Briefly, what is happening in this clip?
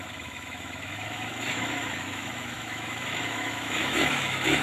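ATV (quad bike) engine running while riding over a dirt trail, with a few brief knocks from the bumpy ground.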